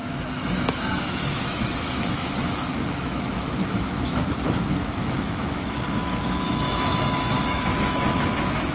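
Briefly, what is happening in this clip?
Seoul Metro Line 1 electric train running on the adjacent track, its low rolling rumble slowly growing louder.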